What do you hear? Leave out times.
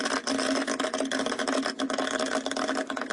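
Popcorn kernels sizzling in hot oil in a pan while a wooden spatula stirs and scrapes them.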